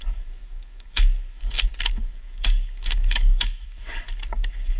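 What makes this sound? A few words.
airsoft gun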